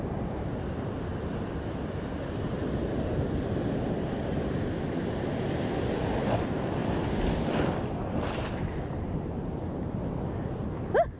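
Ocean surf washing and breaking around people wading in the shallows, with wind buffeting the microphone; a few louder wave surges come in the second half. Near the end the surf sound drops away abruptly.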